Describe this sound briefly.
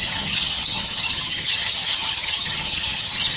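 Water gushing steadily from an outdoor park water spigot and splashing onto wet pavement.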